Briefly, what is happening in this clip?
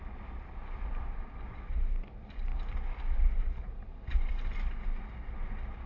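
Downhill mountain bike running fast over a dirt and gravel trail: rolling tyre noise and rattling over the bumps, under a constant, fluctuating rumble of wind on the camera microphone, with a few sharp knocks as the bike hits rough ground.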